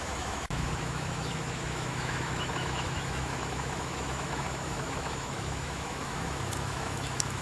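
Steady outdoor background: a continuous high, thin insect-like drone over a low hum, broken by a momentary dropout just under a second in, with a few faint high ticks near the end. The cormorant working the fish in its bill makes no clear sound of its own.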